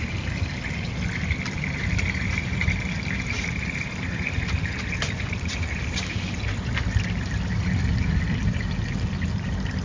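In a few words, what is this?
draining liquid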